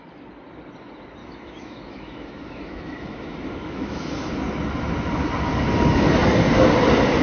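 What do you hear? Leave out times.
Horn of a Stadler FLIRT electric multiple unit sounding a loud chord of several tones.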